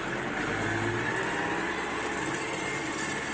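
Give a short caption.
MTZ-82 tractor's four-cylinder diesel running steadily under load, heard from inside the cab while it pulls a disc harrow.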